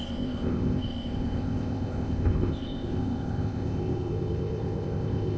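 Hydraulic scrap metal baler's power unit running: electric motors driving the hydraulic pumps make a steady hum with several constant pitches over a low rumble. A few brief high-pitched chirps come in the first half.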